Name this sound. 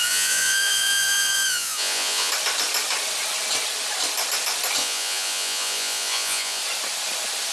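router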